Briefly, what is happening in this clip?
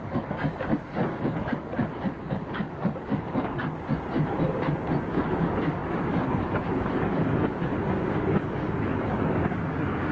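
DRG class 64 2-6-2 steam tank locomotive 64 491 pulling away with its train.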